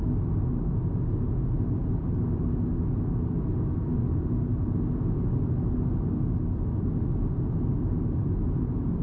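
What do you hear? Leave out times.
2024 Audi A3 Sportback's 1.5 TFSI four-cylinder turbo petrol engine and tyres at a steady cruise: a constant low drone over road rumble, holding the same pitch throughout.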